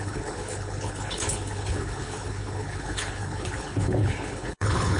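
Water poured from a jug onto a steel plate lid on a pan, trickling and dripping faintly over a low steady hum, with a few light drip ticks. A brief louder sound comes about four seconds in, and the sound cuts out for an instant near the end.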